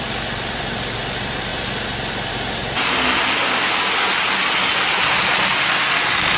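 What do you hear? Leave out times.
Hard-surface spinner tool spraying pressurised water and vacuuming it back up: a steady hiss of spray over the running extraction machine.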